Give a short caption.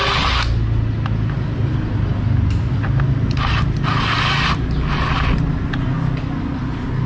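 Cordless power driver running in short spurts, driving the clamp screw that holds a brush cutter's shaft tube in the engine housing.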